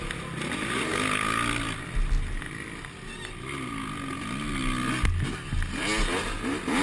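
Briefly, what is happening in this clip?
Motocross dirt bike's engine revving hard and falling off again and again as the rider works the throttle through the gears.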